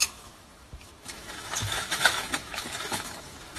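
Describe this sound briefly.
Dry leaf litter rustling and crackling as it is pushed aside by hand among small stones, in two bouts. A few sharp clicks and taps from stones or a blade come through it.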